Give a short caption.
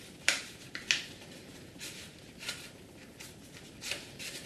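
A sheet of A4 paper being folded and creased by hand: several short crackles and taps as the tab is bent over.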